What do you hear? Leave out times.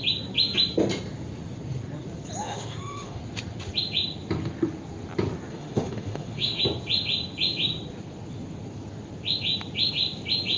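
A small bird calling repeatedly.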